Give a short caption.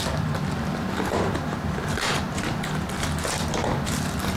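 Cardboard and foil crinkling as a Bowman Chrome hobby box is opened by hand and its foil-wrapped card packs are handled, in irregular short crinkles and rustles.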